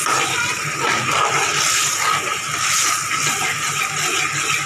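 Metal spoon stirring watery curry gravy in an aluminium pan, the gravy just thinned with a glass of water. One sharp clink of the spoon on the pan comes just after the start.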